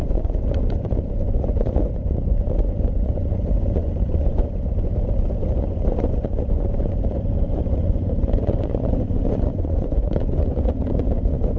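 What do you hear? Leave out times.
Honda VTX1300C's V-twin engine running at a steady cruise under a heavy low rush of wind and road noise, with no revving or gear changes.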